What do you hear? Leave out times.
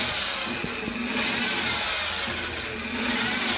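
Electric drill boring into ceramic wall tile.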